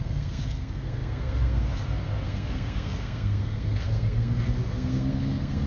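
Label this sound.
vehicle engine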